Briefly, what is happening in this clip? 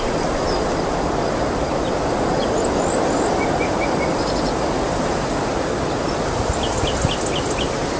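Steady outdoor rushing noise, like wind over an open field.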